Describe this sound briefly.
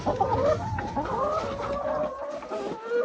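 A flock of laying hens clucking and calling, many overlapping calls at once.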